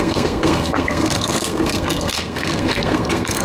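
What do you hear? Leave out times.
Close-miked eating sounds of marinated shrimp: wet chewing, sucking and lip smacks, with many irregular small clicks and crunches.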